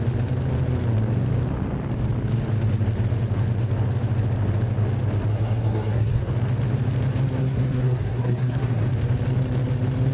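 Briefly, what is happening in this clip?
Yuneec Q500 4K quadcopter's electric motors and propellers running, a steady hum over a rushing hiss.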